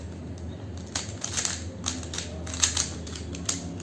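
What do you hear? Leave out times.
A plastic 3x3 Rubik's cube being turned by hand: irregular flurries of clicks and clacks as its layers are twisted.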